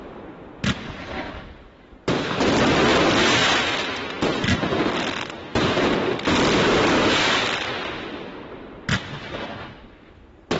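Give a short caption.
Aerial fireworks of a large display bursting in steady succession.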